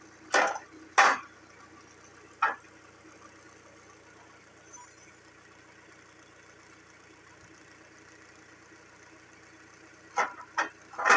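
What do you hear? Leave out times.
Heavy old steel truck parts clanking as they are handled and dropped on the ground.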